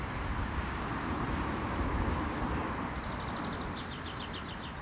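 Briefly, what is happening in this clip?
Open-air ambience: a steady hum of distant traffic over a low rumble.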